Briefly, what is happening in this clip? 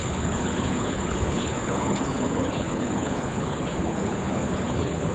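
Distant UH-60 Black Hawk helicopter: the steady low drone of its rotor blades, heard from far off.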